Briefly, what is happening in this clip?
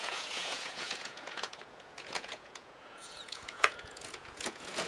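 Plastic protective film being peeled off a stainless steel barbecue grate, crinkling and tearing.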